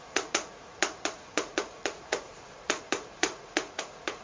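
Chalk clicking against a blackboard as words are written by hand: a quick, irregular run of sharp taps, about three a second, one for each stroke.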